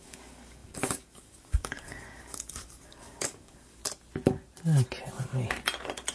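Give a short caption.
Irregular light clicks, taps and clatters of small hard parts and tools being handled and set down on a worktable while a wooden model kit is assembled, with a man muttering briefly several times between them.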